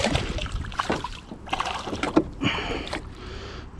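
A hooked fish thrashing and splashing at the water's surface beside a kayak: a quick run of splashes in the first second or so, then a few shorter bursts of splashing.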